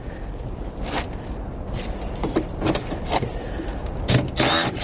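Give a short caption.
Cordless electric ratchet on a 13 mm socket undoing a bolt: a few sharp clicks of the tool on the fastening.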